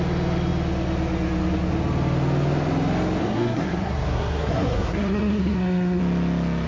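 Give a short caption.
Harley-Davidson Road Glide's Milwaukee-Eight V-twin running loud on a chassis dynamometer during baseline power runs, its pitch rising in several revving pulls and settling back between them.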